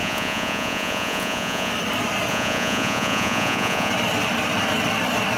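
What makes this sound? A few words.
blowtorch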